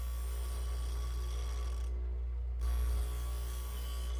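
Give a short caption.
Mini electric die grinder (rotary tool) running with a small abrasive grinding stone, grinding down the heads of thick iron nails: a steady high-speed whine with a rasping grind.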